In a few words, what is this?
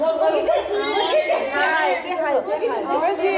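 people talking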